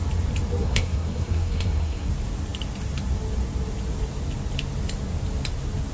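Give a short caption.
A kitten eating from a dish.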